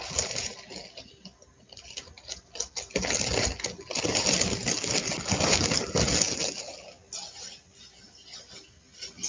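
Metal jewelry being handled: light clinking and rustling, busiest through the middle few seconds.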